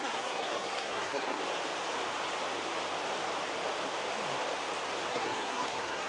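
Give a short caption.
Steady rush of churning water from heavily aerated, high-flow koi ponds.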